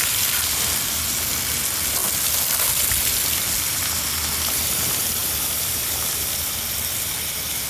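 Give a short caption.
Garden hose spray nozzle jetting water onto a shag rug: a steady hiss of spray striking the carpet pile.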